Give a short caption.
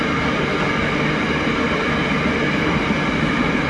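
Loaded container wagons of a freight train rolling slowly past, a steady rumble of wheels on rail with a handful of separate knocks as the wheels cross rail joints.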